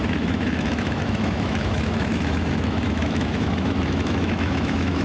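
Altered stock pulling truck, a 1970s Ford F-series pickup, idling steadily with a low, even engine note.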